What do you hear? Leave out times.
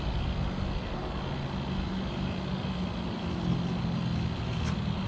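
Steady low engine hum with a faint tick now and then, likely leaves being handled.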